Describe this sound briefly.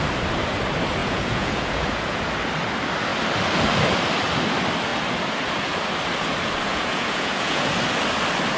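Small Mediterranean waves breaking and washing up a sandy beach.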